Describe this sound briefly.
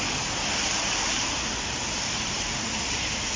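Wind rumbling on the phone's microphone over steady rain, a continuous noisy hiss with a low buffeting rumble.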